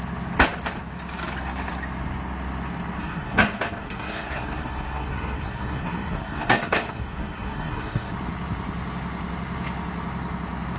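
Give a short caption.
Tractor-mounted post driver hammering wooden fence stakes into the ground.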